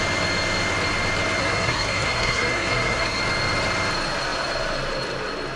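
Metal lathe running at speed through a finishing cut on a steel bar: a steady machine noise with a high whine. One of the high tones stops about three and a half seconds in as the tool comes off the work, and near the end the lathe begins to wind down.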